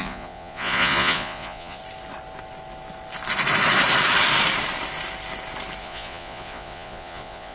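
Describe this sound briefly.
Hot water poured in several portions into caramelized sugar in a stainless steel saucepan.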